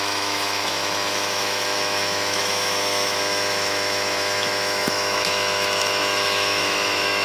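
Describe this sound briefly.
Siemens dishwasher running with a steady machine hum made of several steady tones.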